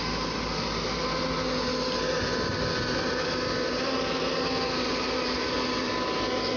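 Hyundai crawler excavator's diesel engine running steadily as it digs, a continuous drone with several held tones.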